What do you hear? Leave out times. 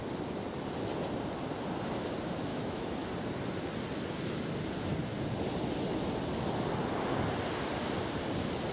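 Ocean surf breaking on a sandy beach.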